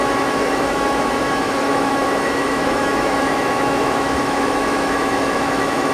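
Steady hum of a powered-on but idle Mazak CNC lathe and its control: an even hiss with a few fixed tones, unchanging in level.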